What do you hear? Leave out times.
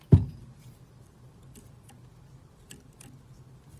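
Hands handling fly-tying tools and thread at a vise.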